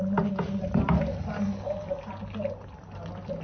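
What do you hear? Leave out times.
Wooden spatula stirring thick, oily egusi soup in an aluminium pot: wet squelching and sloshing of the stew, with several sharp knocks of the spoon against the pot. A low, indistinct voice runs underneath.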